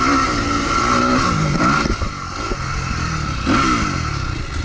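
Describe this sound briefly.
Motocross dirt bike engine heard from the rider's own onboard camera, revving up and falling back over and over as the rider works the throttle and gears, with brief throttle-off dips. A steady high whine runs under it the whole time.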